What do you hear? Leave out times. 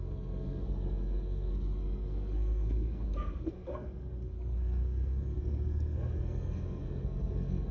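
Steady low rumble of a vehicle's engine and road noise heard from inside the cabin while driving, with a few faint brief sounds over it.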